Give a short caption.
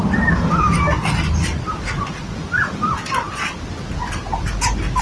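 Young puppies whimpering faintly: short, high-pitched squeaks scattered throughout, with a few soft ticks.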